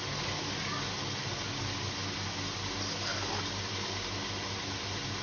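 Steady low hum with an even hiss from a running fan or motor, cutting off abruptly near the end.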